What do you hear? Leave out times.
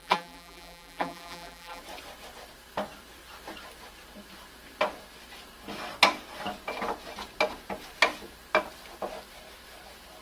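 Two sharp knocks.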